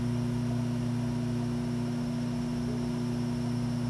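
A steady low hum with a constant hiss, unchanging throughout.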